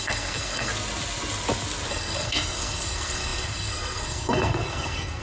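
Rice sizzling steadily as it fries in mustard oil with a little water added, in a stainless steel pan. A few sharp clicks come through, then the stainless steel lid is set on with a clatter about four and a half seconds in.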